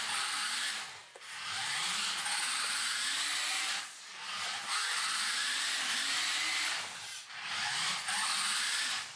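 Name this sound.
RC car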